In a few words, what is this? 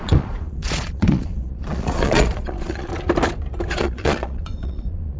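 knocks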